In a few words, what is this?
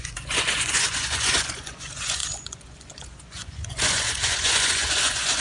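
plastic bag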